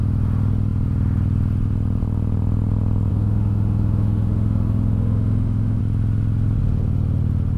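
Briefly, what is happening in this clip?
Harley-Davidson Road King's V-twin engine running steadily while the motorcycle cruises on the highway, heard from the rider's seat.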